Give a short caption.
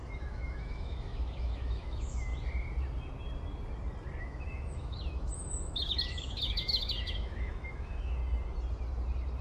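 Birds chirping and calling in the background.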